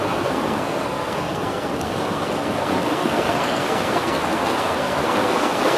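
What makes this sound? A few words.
water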